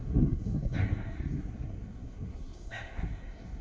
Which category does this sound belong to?
Soundscapes > Urban